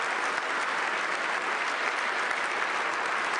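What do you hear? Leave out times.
Audience applauding, a steady, even clapping throughout.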